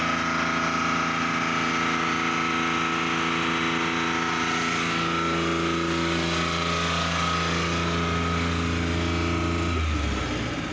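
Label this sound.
car engine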